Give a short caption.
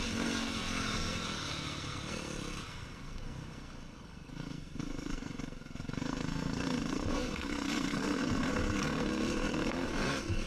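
2008 Yamaha WR250F's 250 cc single-cylinder four-stroke engine being ridden off-road, its revs rising and falling with the throttle, with some clatter.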